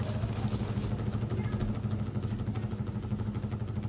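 An engine running steadily, a low even hum with a fast, regular pulse.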